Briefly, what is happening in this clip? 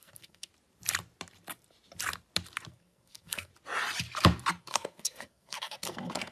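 Hands kneading and squeezing slime.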